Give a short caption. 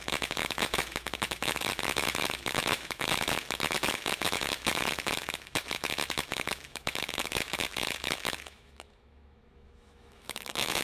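Brothers House on Fire firework fountain spraying sparks with a dense, fast crackle.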